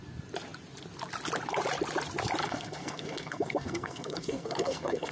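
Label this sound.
water splashing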